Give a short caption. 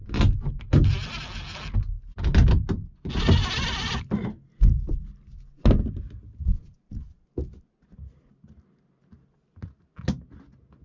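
Cordless drill/driver driving screws into the air handler's sheet-metal panel in three short bursts, with knocks and clatter from the metal panel being handled between and after them.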